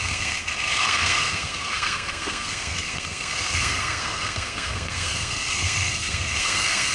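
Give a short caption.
Snowboard sliding down a snow slope: a steady hiss and scrape of the board on snow, rising and falling with the turns, mixed with wind rushing over the GoPro's microphone.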